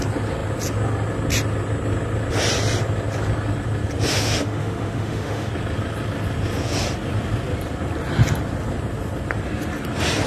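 A woman sniffing close to the phone's microphone, four louder sniffs a couple of seconds apart with fainter ones between, over a steady low hum of street traffic.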